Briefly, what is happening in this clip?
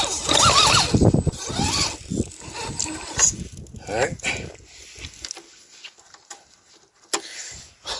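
Electric RC rock crawler's motor and gearbox whining, the pitch rising and falling with the throttle, with knocks of the chassis on rock as it is winched up by a recovery rope.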